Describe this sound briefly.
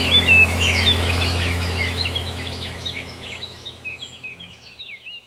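Birds chirping over a low, steady hum.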